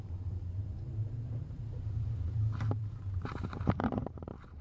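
Mother cat purring close up: a steady low rumble. Rustling and soft scuffs on the fleece blanket from about three and a half seconds in, as she steps among the kittens.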